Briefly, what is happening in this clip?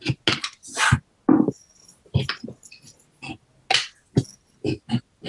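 Craft knife cutting a paper stencil on a cutting mat: short, irregular scratches and clicks as the blade draws through the paper.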